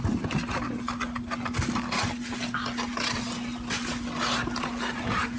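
Cardboard trading-card box and its plastic wrapping handled by hands in plastic gloves: a run of small, irregular crinkles, taps and scrapes.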